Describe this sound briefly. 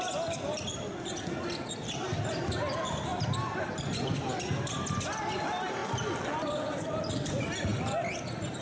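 Live basketball court sound in a large hall: a ball bouncing on the hardwood floor, sneakers squeaking, and players' and crowd voices.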